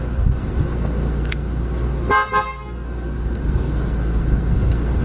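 2006 Lexus IS250's 2.5-litre V6 idling steadily, heard from inside the cabin. A single car-horn toot of about half a second sounds a little over two seconds in and is the loudest thing heard.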